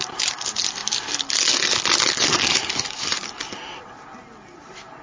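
A trading card pack's foil wrapper being torn open and crinkled by hand. It is loudest for about a second and a half from about one and a half seconds in, then settles to a few faint crinkles and clicks as the cards are slid out.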